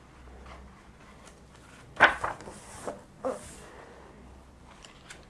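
A hardcover comic book being handled, with a few short rustles and knocks about two to three and a half seconds in and faint ticks after.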